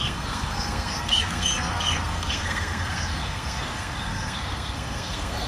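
Wooden spatula stirring a thick chicken curry in a non-stick pot, over a steady low hum, with many short high chirps scattered through it.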